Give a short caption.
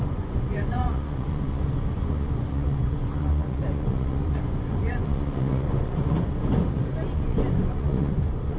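Electric express train running at speed, heard from inside the passenger cabin: a steady rumble of wheels on rail.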